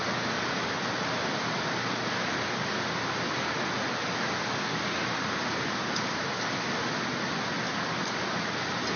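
Steady, even hiss of workshop background noise, with a few faint light clicks in the second half as bolts are hand-threaded into a turbo outlet pipe flange.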